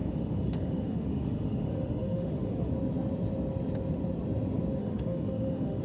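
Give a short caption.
Jet airliner cabin noise on the approach to land: a steady roar of engines and rushing air, with a faint steady hum running through it.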